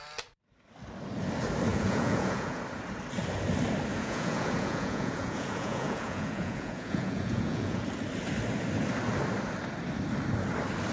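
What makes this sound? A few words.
lake waves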